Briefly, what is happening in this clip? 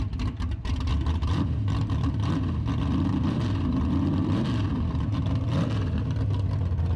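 Freshly rebuilt 355 cubic-inch small-block Chevy V8 with a solid roller cam and bigger headers, running mostly at a steady idle.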